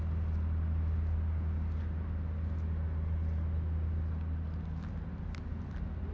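Steady low engine hum from a vehicle or machine out of view, easing off slightly in the last couple of seconds, with a few faint clicks near the end.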